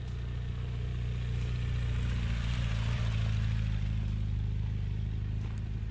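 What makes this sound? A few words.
motorcycle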